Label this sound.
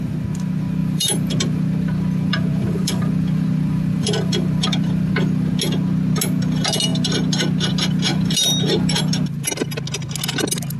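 ratchet wrench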